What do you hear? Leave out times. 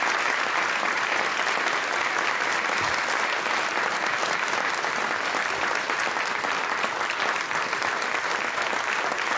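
An audience applauding with loud, sustained clapping.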